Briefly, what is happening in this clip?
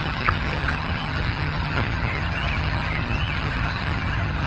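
Wind buffeting the microphone over the steady splashing of a park fountain.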